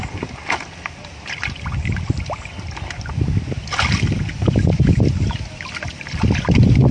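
Splashing and sloshing in shallow muddy water as hands scoop up fish and the stranded fish thrash, growing louder near the end. A single sharp click about half a second in.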